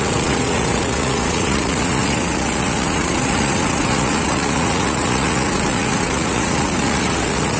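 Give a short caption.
Small wooden motorboat's engine running steadily at cruising speed, an even hum with no change in pitch.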